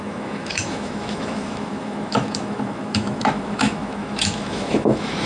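Scattered light clicks and taps of hand tools and small screws being handled on a 3D printer's frame, about eight in all, with a brief rustle near the end.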